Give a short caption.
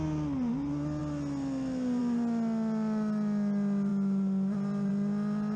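Sport motorcycle engine heard from onboard at racing speed, revs climbing as it accelerates and falling away into corners.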